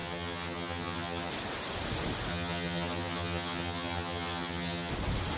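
Waterfall, a steady loud rush of falling water, with two stronger low swells about one and a half and four and a half seconds in.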